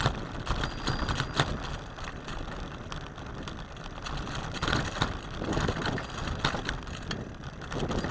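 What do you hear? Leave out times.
Bicycle ridden along a rutted dirt track: a steady rushing noise of tyres and air, with frequent small knocks and rattles as the bike goes over bumps.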